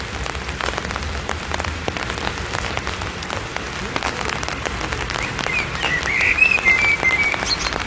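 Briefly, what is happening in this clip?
Rain falling, with many scattered drops tapping on an umbrella overhead.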